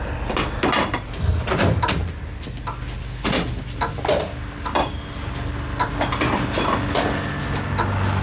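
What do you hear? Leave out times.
A wooden front door being opened and shut.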